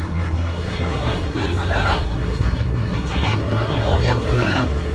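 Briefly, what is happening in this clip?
Safari tour bus running as it drives along, a steady low rumble with a faint steady hum over it. Quiet voices of passengers come and go above it.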